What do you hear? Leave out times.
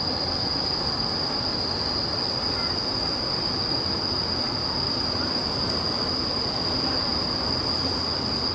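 Insects trilling continuously at one high pitch, with a low, even background rumble underneath.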